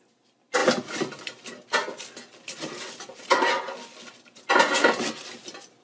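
Cooked chips being tossed and turned with silicone-tipped tongs in the nonstick air fryer basket, rustling and scraping against the basket in about five bursts. The bursts begin about half a second in and stop a little before the end.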